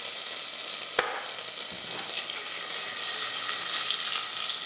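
Butter melting and sizzling in a stainless steel saucepan, a steady hiss, with one sharp click about a second in.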